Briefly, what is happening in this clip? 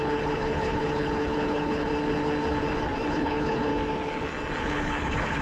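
Quad bike running at a steady speed while ridden, with a steady whine over a rushing noise.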